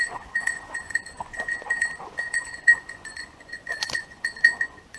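Bell on a hunting setter's collar clinking irregularly, several quick strikes a second, as the dog works through the undergrowth. A sharper crack comes about four seconds in.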